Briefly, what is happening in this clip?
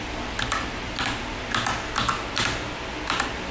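Typing on a computer keyboard.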